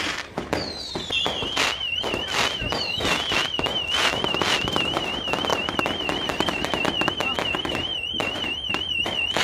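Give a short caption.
Fireworks going off in quick succession: a dense run of bangs and crackles, with repeated short falling whistles through the first two-thirds.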